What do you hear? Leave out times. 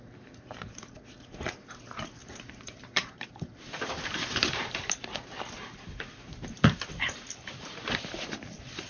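A German Shepherd rummaging and mouthing at a cardboard box lined with tissue paper: scattered clicks, knocks and paper rustling.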